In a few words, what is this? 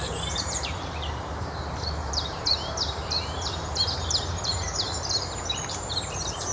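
bird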